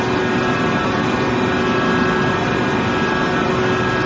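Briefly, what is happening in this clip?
QKF1600 bead-ring cutting machine for large tyres running: a steady motor hum with several constant tones.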